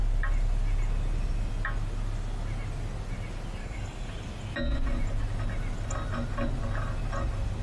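Sharp clicks and taps of a northern cardinal pecking at seed on a wooden platform feeder: a few single taps, the loudest about five seconds in, then a quick cluster of taps, over a low steady hum.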